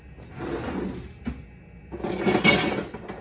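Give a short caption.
Kitchen handling sounds: a few sharp knocks and clunks.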